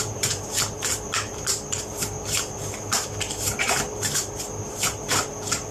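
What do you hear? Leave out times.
A deck of Messages from Your Angels oracle cards being shuffled by hand.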